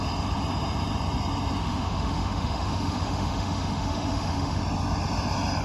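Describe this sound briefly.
Airbus A319 jet airliner's turbines running during pushback: a steady high whine over a low hum.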